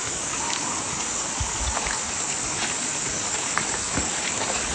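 Steady high-pitched chorus of forest insects, faint, with a few soft ticks.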